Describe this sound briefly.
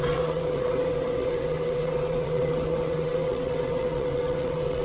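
CNC cutting table with an EOT-3 oscillating knife running as it cuts board.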